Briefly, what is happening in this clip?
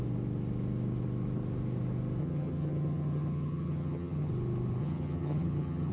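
Cruiser motorcycle engine running at a steady highway cruising speed, a constant low drone mixed with wind and road noise.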